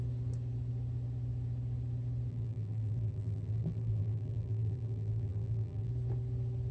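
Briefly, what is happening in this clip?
Steady low electrical hum from a room appliance.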